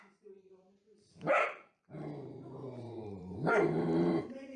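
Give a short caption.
Miniature poodle barking at a postman: a string of short, sharp, high-pitched barks, about nine in all, with longer, lower stretches of sound between them. The barks are high in tone because the dog is small and can't do the deeper tones.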